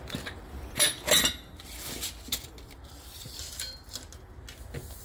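Metal hand tools being handled: a few sharp metallic clinks and clacks, two loud ones in quick succession about a second in, then faint ticks.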